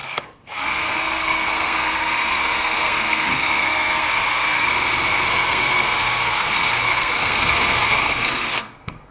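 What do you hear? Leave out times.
Craftsman power drill: a brief trigger tap.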